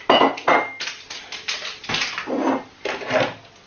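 Ceramic mugs clinking and knocking against each other as one is handled. There are two sharp clinks in the first second, each leaving a brief ring, then softer knocks and clatter.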